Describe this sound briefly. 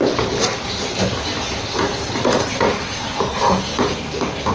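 A plastic table fan housing with its cord being handled and turned over on a wooden workbench.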